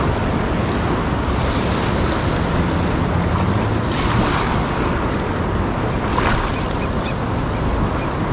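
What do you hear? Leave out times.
Ocean surf: waves breaking and foamy water washing close around the microphone.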